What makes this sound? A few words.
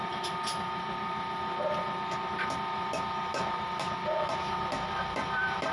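hammer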